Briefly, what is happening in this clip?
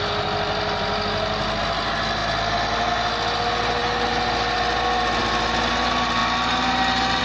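IMT 577 tractor's diesel engine working.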